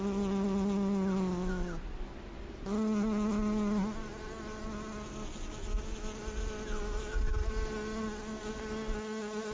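Honey bee buzzing in flight close by, the steady hum of its wingbeats. The buzz is loud for about two seconds with its pitch sagging slightly, drops out for a second, comes back loud, then settles into a fainter steady hum. A few low thumps come around the middle.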